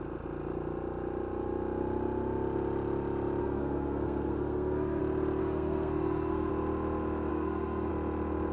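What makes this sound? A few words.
outboard motor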